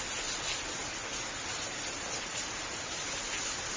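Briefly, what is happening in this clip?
Steady rain falling on a garden.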